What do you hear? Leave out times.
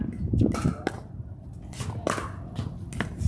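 Pickleball rally: repeated sharp pops of paddles striking the hollow plastic ball at an irregular pace, mixed with players' footsteps on the hard court.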